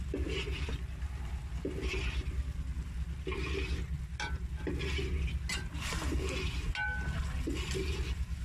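A metal spatula stirs chunks of mutton liver frying in ghee in an aluminium karahi. It scrapes the pan in strokes about every second and a half, with a few sharp clinks against the metal, over a steady low rumble.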